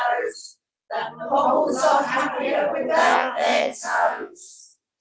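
A group of older people's voices reciting a poem together in unison, with a brief pause about a second in, then stopping shortly before the end.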